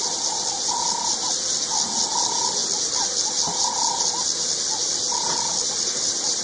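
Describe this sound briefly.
Steady, high-pitched chorus of insects shrilling in dry bush.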